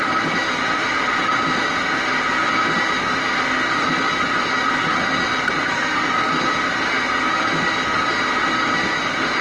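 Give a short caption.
Electric shredder's motor and cutters cracking through a CD.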